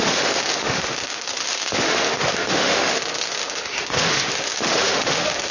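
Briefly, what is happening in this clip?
Nico 'Big Ben' firework going off.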